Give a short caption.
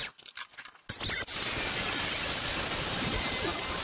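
Several short, wavering squeaks as a long timber blank is moved about on a wooden workbench.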